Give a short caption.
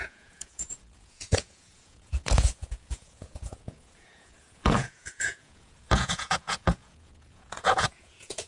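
Handling noise.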